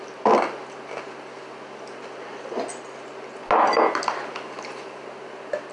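Tableware knocking and clinking on a wooden table as cups and forks are handled: one sharp knock about half a second in, then a louder cluster of clinks and knocks a little before four seconds in.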